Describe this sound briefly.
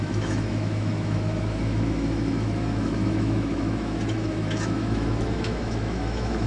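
JCB 4CX backhoe loader's diesel engine running steadily.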